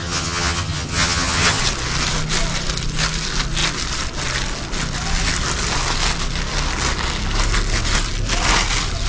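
Thin plastic bag crinkling and rustling in quick, irregular bursts as it is bunched and wrapped around a ball of wet mud, over a steady low rumble.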